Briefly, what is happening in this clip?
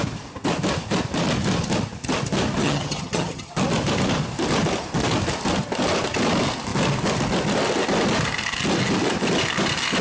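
Vedikettu fireworks going off in a rapid, almost unbroken string of bangs and crackles from ground-fired firecrackers and aerial shells, dense like machine-gun fire.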